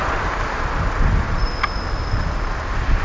Legnica, Polska - reggae traffic light
Legnica, Poland, 11 October 2014, 14:24